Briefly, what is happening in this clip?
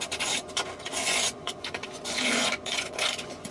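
Irregular scraping and rubbing with many small clicks and knocks.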